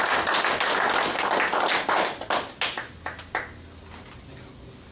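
A small audience applauding: a short round of clapping that thins to a few last claps and stops about three and a half seconds in.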